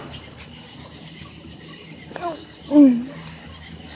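Crickets trilling in a steady, even high tone, with a brief voice sound falling in pitch about three seconds in.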